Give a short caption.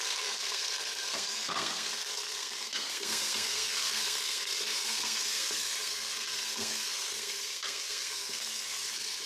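Beef pieces sizzling in hot oil in a metal pot as they are stirred and fried, with a metal spatula clicking and scraping against the pot now and then.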